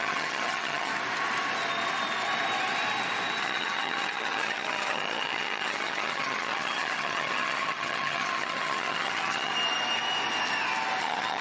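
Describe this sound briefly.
Large theatre audience applauding steadily and without a break, with a few voices calling out over it.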